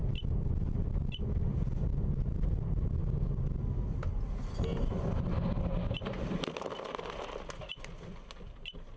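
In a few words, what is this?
car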